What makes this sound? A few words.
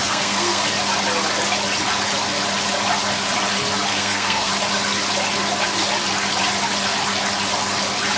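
waterfall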